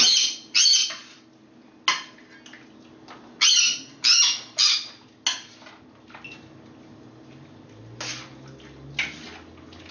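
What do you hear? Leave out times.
Kitchen utensil scraping and clinking against a bowl in a series of short strokes while the ceviche is mixed, with a faint steady low hum underneath.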